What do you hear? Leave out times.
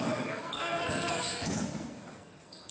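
Basketball being dribbled on a hardwood gym floor, with sneaker squeaks and shouting voices in a large, echoing gym.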